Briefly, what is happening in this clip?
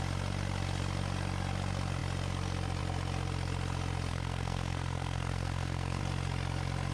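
Farmtrac tractor's diesel engine running steadily at one speed.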